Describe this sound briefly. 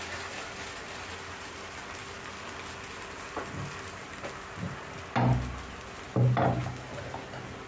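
Crepe batter sizzling faintly in a nonstick frying pan on a gas stove, with a few knocks as the pan is shifted on the metal grate.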